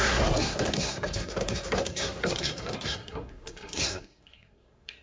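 Rappelling gear in use on the descend command: a fast, dense metallic rattling and clicking over the hiss of rope running out. It fades and stops suddenly about four seconds in, and one faint click follows.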